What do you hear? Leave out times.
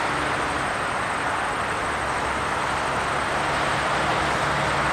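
Heavy diesel trucks of race car transporters.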